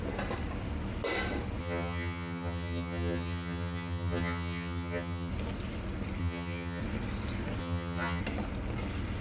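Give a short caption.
Pork asado sauce simmering and sizzling in a frying pan while it is stirred with a spoon.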